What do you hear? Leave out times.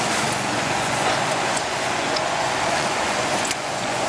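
A motorbike passing close by, its engine dying away as it moves off, over a steady hiss of street noise.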